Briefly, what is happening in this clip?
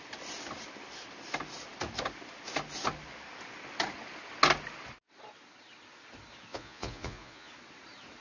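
Split bamboo strips clacking and knocking against each other and the coop's bamboo frame as they are handled and fitted into the wall.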